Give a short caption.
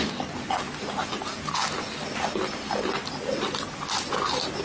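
Close-up eating sounds: a person biting into and chewing deep-fried battered snacks (gorengan), in irregular sharp bites and chews.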